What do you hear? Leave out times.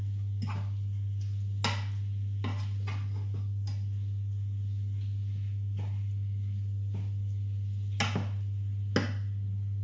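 Wooden spoon stirring a minced-meat sauce in a frying pan, with scattered knocks and scrapes of the spoon against the pan over a steady low hum.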